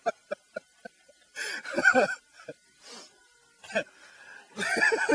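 A man laughing: a quick run of short, evenly spaced "ha" pulses, then two longer, breathy bursts of laughter about one and a half and four and a half seconds in.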